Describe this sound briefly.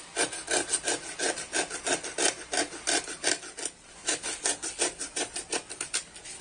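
Utility knife blade scraping and cutting along the edge of glued-on sandpaper to trim off the excess: rapid rasping strokes, broken by a few short pauses.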